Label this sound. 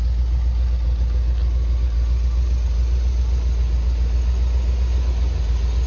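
car engine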